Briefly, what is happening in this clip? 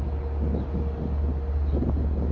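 Wind buffeting the microphone with a loud low rumble, and the railroad crossing's warning bell dinging repeatedly underneath while the crossing is activated.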